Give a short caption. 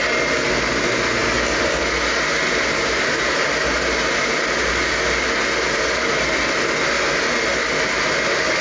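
A fan running steadily with a faint high whine, and a few clinks of kitchen utensils.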